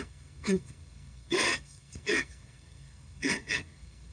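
A person's short breathy gasps, about six of them at uneven intervals.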